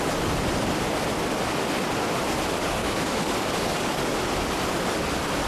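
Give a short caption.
Ocean surf breaking on a beach: a steady wash of waves with no let-up.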